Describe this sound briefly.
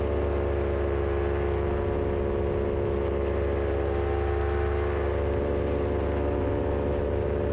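Paramotor engine and propeller running steadily in flight, a loud constant drone whose pitch wavers gently up and down with small throttle changes.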